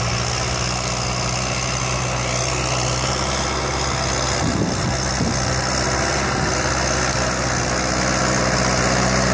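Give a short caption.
Kubota tractor's diesel engine running steadily under load while pulling a disc plough through dry soil.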